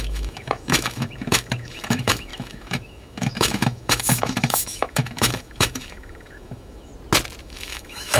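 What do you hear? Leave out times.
Motorcycle engine accelerating.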